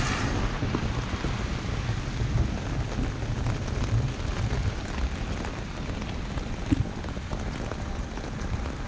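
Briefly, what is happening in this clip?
Heavy rain pattering steadily on an umbrella, with a low wind rumble on the microphone.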